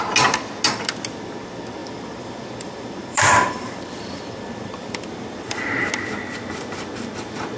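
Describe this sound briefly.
Wrench and hand tools clicking against steel while a flash hider is unscrewed from an AR-15 barrel.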